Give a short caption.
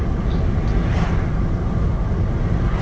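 Steady engine and tyre road noise heard from inside a truck's cab while cruising on the highway, with a faint steady hum above it.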